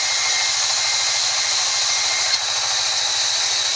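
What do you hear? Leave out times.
Large sawmill band saw cutting along a wooden plank: a steady, loud, high-pitched whine of the blade running through the wood.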